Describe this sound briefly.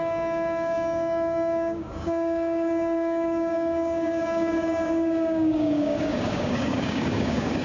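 An electric locomotive's horn sounds in two long blasts as the train approaches.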